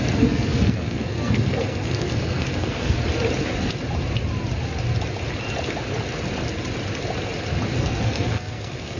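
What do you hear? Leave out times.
Steady heavy rain falling on a tile roof, pouring and trickling.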